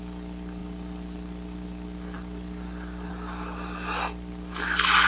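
A bubble gum bubble being blown with soft breathy air, then popping a little over four seconds in, followed by a louder breathy rush that cuts off sharply. A low steady electrical hum lies underneath.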